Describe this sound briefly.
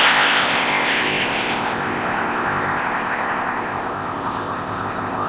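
Car traffic passing on a wet, slushy road.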